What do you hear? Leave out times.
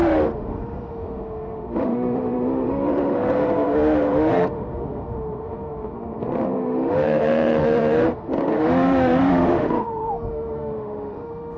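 Kawasaki KX125 two-stroke motocross engine being ridden hard off-road, the throttle opened and shut again and again.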